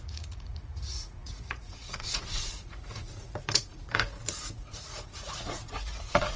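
Hands rubbing and smoothing low-tack painter's masking tape onto book cloth, with a scrap-card guide sliding and scraping over the cover. There are two sharp knocks, about halfway and near the end, as the cover boards and card are handled.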